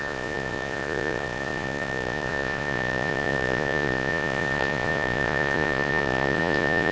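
Steady hiss with a constant high-pitched whine, slowly getting a little louder; no distinct event stands out.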